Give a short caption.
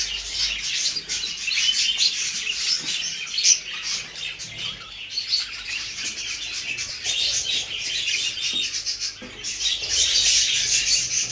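A group of budgerigars chattering and warbling together in a dense, continuous twitter: the mating-season chatter of budgies in breeding condition.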